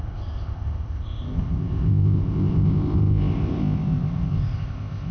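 A motor vehicle passing, its low engine rumble swelling to a peak midway and then fading away. There is a single sharp click near the end.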